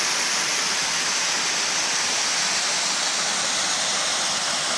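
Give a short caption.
Small waterfall pouring over a rock ledge into a pool: a steady, even rush of falling water.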